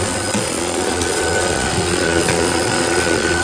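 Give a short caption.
Hoover Evolve stick vacuum running steadily, its motor giving a constant high whine, with a few sharp clicks as grains of rock salt are sucked up.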